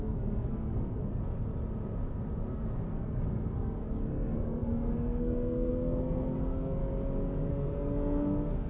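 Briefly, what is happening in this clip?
2014 Porsche 911's flat-six engine running at cruise under a heavy low rumble of wind and road noise.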